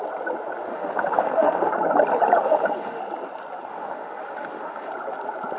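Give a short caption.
Underwater sound of scuba divers breathing through their regulators.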